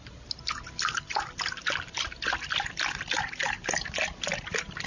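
Milk poured in a thin stream into a plastic measuring cup, splashing and glugging in a quick uneven run of about four to five splashes a second as the cup fills and froths.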